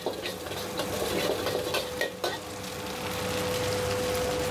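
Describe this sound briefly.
Metal spatula scraping and clanking against a wok in quick runs of strokes while rice stir-fries with a continuous sizzle over a gas burner, under a steady hum.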